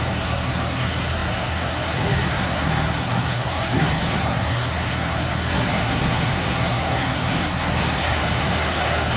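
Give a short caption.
John Deere 410 backhoe loader's engine running steadily at a low speed.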